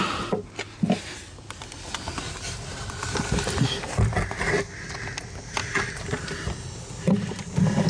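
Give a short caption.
Irregular clicks, scrapes and knocks of small metal hardware being handled as a brass plug is worked into its fitting in a boat's floor, over a steady low rumble of wind on the microphone.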